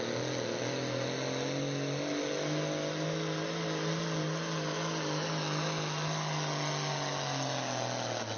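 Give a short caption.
John Deere diesel pro stock pulling tractor running flat out under load as it drags a weight-transfer sled.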